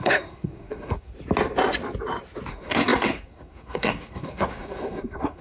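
Hands handling yarn and a crochet bag: irregular rustling, pulling and light clicks as the yarn tail is worked to tie off.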